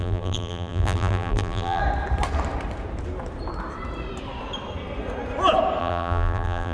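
Badminton play in a large hall: sneakers squeaking and thumping on the wooden court floor, with a few sharp racket-on-shuttlecock hits, the loudest about five and a half seconds in, and voices around.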